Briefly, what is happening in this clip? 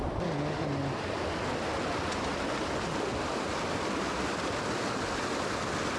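Mountain stream rushing and splashing over rocks in a steady flow.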